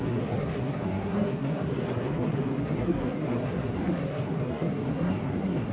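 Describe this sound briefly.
Steady rush of a fast-moving passenger train heard from an open side window at its head end: wind noise on the microphone mixed with the rolling of wheels on rail.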